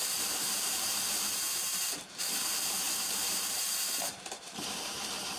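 fischertechnik electric power motors whirring through their gearboxes. They cut out briefly three times, at the start, about two seconds in and about four seconds in, then run on a little quieter. The dropouts are infrared interference: working the other remote's joystick interrupts them.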